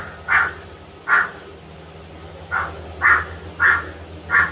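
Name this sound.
bird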